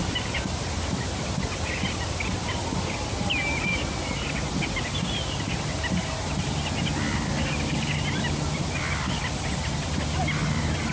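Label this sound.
bird flock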